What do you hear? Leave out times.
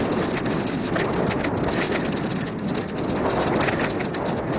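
Wind buffeting the camera microphone while a mountain bike rolls along a dirt singletrack, tyres crunching over the ground and the bike rattling with many small knocks over bumps.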